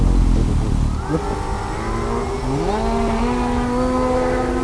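Small RC plane's electric motor and propeller spinning up in two steps, rising in pitch about one and a half seconds in and again near three seconds in, then running at a steady whine.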